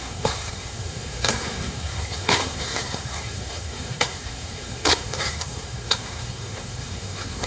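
Machete chopping at a freshly cut green branch, trimming off its leaves and side twigs: about seven sharp chops at irregular intervals, the loudest about two and a half and five seconds in.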